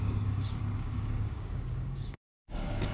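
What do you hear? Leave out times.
Classic cars arriving one after the other, each engine running at low speed as it drives up to the meet.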